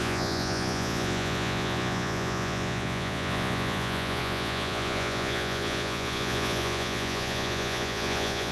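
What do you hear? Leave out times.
Ace 6565 V2 tractor's diesel engine running steadily under load, driving a threshing machine whose drum whirs as straw is fed in and chaff blows out. A loud, continuous machine noise with a steady low hum.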